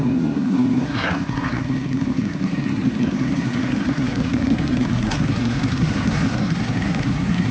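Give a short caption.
Sport motorcycle engines idling steadily.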